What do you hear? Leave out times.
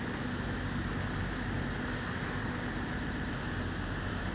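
A boat engine running steadily with a constant low hum, over churning water.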